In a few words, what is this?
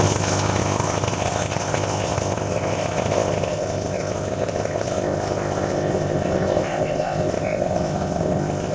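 boat engine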